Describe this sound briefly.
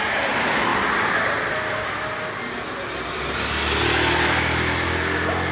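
Street traffic: vehicles passing.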